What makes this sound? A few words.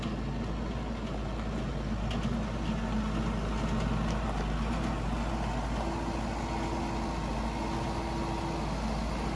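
tractor engine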